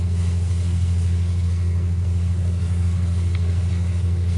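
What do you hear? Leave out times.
A steady low hum that does not change, with faint sizzling from a pot of chicken in sauce simmering on medium heat.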